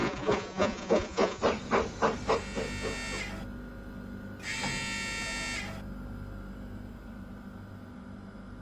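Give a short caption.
Steam locomotive pulling away with its train: exhaust chuffs that quicken steadily as it gathers speed.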